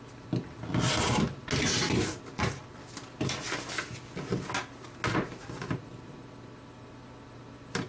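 A rotary cutter slicing through a paper foundation and fabric along a quilting ruler, and the paper-backed stack being lifted and handled: a string of short scraping and rustling noises, then a quiet pause and one light tap near the end.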